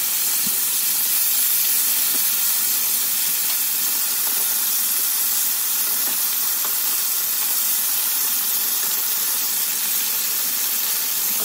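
Breaded chicken thighs shallow-frying in a skillet of hot oil: a steady sizzle with a few faint pops.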